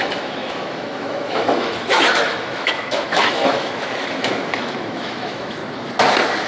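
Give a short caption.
Skateboard wheels rolling over concrete bowls and transitions, a continuous rolling noise broken by frequent sharp clacks and knocks of boards and trucks striking the concrete.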